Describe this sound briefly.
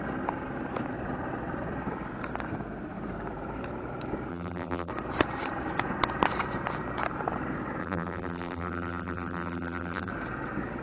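A fishing boat's outboard motor running steadily at low trolling speed, with a low hum, and scattered clicks and knocks over it.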